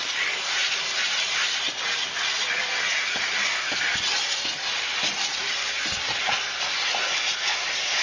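A car-wash vacuum running, with a steady loud hiss of air rushing through the hose and a few soft knocks.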